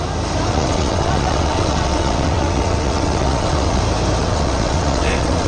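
Wheat thresher running steadily as it threshes wheat, driven by the shaft from a Massey Ferguson 260 tractor's three-cylinder diesel engine, whose low drone runs underneath. A voice is heard faintly near the end.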